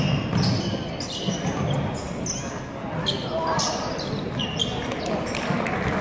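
A basketball game in play on a hardwood gym court: the ball bouncing as it is dribbled, and sneakers squeaking on the floor in many short, high squeaks, over spectators talking.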